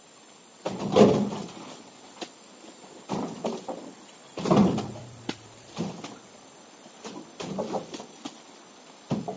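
Heavy oil palm fruit bunches thudding one after another into a pickup truck's bed as they are loaded by hand, a dull thump every one to two seconds with a few lighter knocks between.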